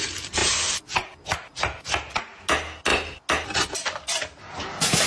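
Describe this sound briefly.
Kitchen knife chopping on a wooden cutting board.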